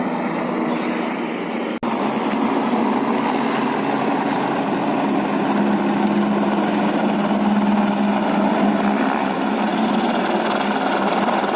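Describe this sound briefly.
Helicopter engine and rotors running steadily.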